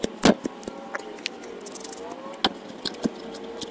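Steel wool rubbing surface rust off the blades of a dismantled pair of old scissors, with scattered light clicks and taps of the steel, the loudest a sharp knock about half a second in.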